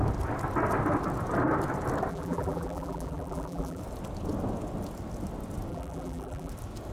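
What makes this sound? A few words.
rumble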